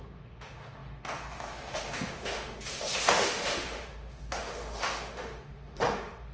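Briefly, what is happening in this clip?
Cats scampering and playing among toys on floor mats.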